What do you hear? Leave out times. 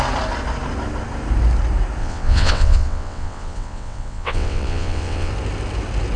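A heavy tow truck's engine rising in pitch as it pulls away.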